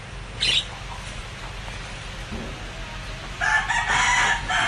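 A rooster crows once, starting about three and a half seconds in and lasting about a second and a half. A short high bird chirp comes just under a second in.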